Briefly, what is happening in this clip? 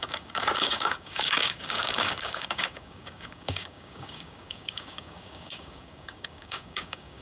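Plastic cosmetics packaging being handled and opened: clear plastic bags and wrappers crinkling and tearing, with scattered sharp clicks and taps of small plastic makeup items being picked up and set down.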